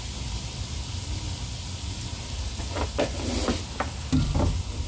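Cooked chicken and green chilies sizzling steadily in hot oil, with a few sharp clacks of a utensil stirring the mixture in the second half.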